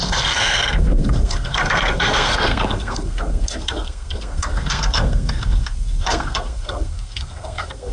Šlavantai, Lithuania - Frozen pond slowly melting
Contact microphone recording of a frozen pond at melting temperature. Four microphones were used and mixed together. Various ice cracking sounds are heard together with gushes of wind blowing along the surface.